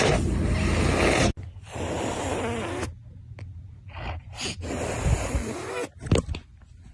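Serval hissing with its mouth open, a harsh breathy hiss broken by two sharp spits, cut off abruptly about a second in. Quieter breathy hisses follow, one of about a second and one of nearly two seconds, and there is a short sharp puff near the end.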